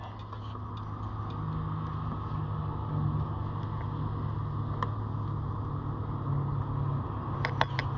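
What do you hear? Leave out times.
A steady low mechanical hum whose pitch shifts slightly now and then.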